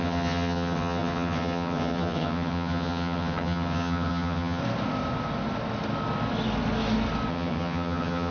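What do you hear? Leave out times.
Nexat combine harvester running steadily, an engine drone under several steady whining tones from its drives.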